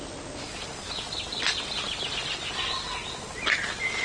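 Two sharp snips of hand pruning shears cutting tomato shoots, about two seconds apart, with birds chirping faintly between them.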